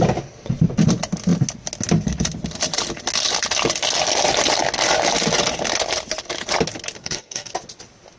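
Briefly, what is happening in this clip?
Foil wrapper of a hockey card pack crinkling and tearing open in gloved hands.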